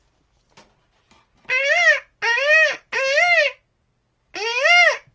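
A man imitating a peacock's call with his voice: five loud calls, each rising then falling in pitch, in a run of three and then a run of two, starting a little under two seconds in.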